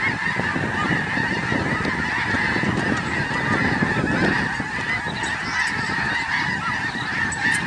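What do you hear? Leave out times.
A large flock of snow geese in flight, many birds honking at once in a dense, unbroken chorus.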